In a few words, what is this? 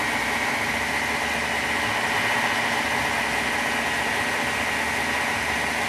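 immersion blender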